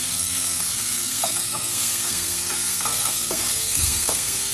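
Sliced onion, tomato, capsicum and carrot sizzling as they sauté in butter in a nonstick pan over a high gas flame, with a wooden spatula scraping and tapping lightly against the pan as they are stirred.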